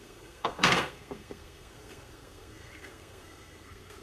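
A brief clatter of small objects being handled on a wooden table, a sharp click just before it and two light knocks after.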